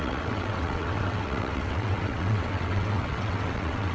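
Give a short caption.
KiHa 75 diesel railcar's engine idling with a steady low rumble.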